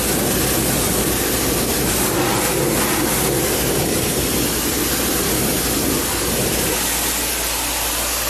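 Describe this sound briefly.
Giraffe Tools Grandfalls electric pressure washer's water jet spraying against a truck's tire and steel wheel: a loud, steady hiss of spray with a low hum underneath.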